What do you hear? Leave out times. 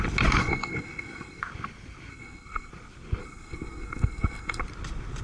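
Snowboard sliding over packed, chopped-up snow, a low scraping with scattered small clicks.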